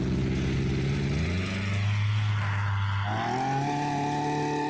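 Small two-stroke brush cutter engine catching on the pull-start right after its priming bulb is pumped and the choke closed, then running. Its speed steps up about one and a half seconds in, and higher again just past three seconds.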